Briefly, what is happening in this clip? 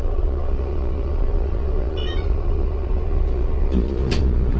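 Steady low mechanical hum with scattered light clicks and knocks.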